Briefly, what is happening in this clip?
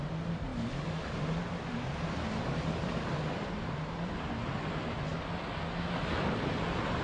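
Small waves washing up on a sand beach.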